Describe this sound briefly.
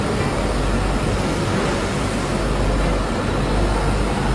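WLtoys V929 Beetle toy quadcopter's small electric motors and propellers whirring steadily in flight.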